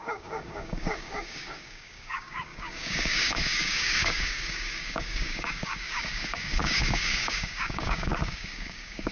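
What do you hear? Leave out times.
Wind buffeting the action camera's microphone in repeated loud surges, mixed with rustling and sharp snaps of an Edel Power Atlas paraglider wing's nylon fabric and lines as it is kited overhead.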